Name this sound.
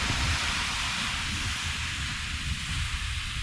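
sled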